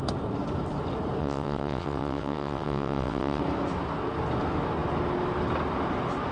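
2017 Ford Flex cruising at a steady speed, heard from inside the cabin: a continuous low drone of engine and tyre-on-road noise with a few faint ticks.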